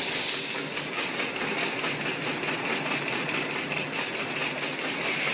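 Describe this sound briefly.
High-speed cake packaging line running at about 280 packs a minute: a loud, steady machine clatter with a rapid, even ticking rhythm.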